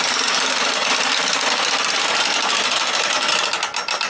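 Several hand-cranked winches on a portable boat lift being wound together, their ratchet pawls making a rapid, dense clicking that thins to separate clicks near the end and then stops.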